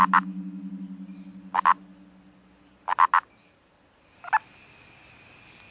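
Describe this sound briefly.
A male purple frog (Nasikabatrachus sahyadrensis) gives its mating call.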